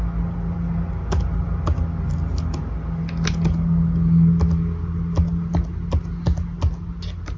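Computer keyboard being typed on slowly, a dozen or so separate key clicks at uneven spacing, over a steady low hum.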